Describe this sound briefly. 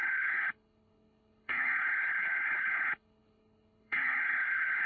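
Emergency Alert System SAME header.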